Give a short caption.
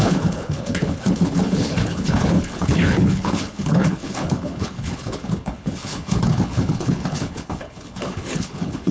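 A litter of border collie puppies whimpering.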